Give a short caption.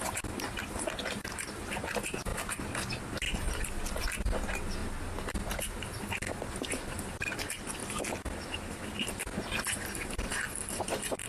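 Close-up eating sounds of a person eating biryani and meat by hand: fingers working the rice on the plate and mouthfuls being chewed, heard as many short, irregular wet clicks.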